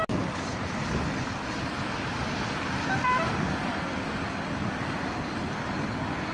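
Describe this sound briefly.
Heavy trucks driving past with a steady diesel engine and tyre rumble, their horns tooting in short blasts.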